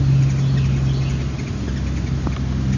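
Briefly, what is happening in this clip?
A hummingbird hovering close by.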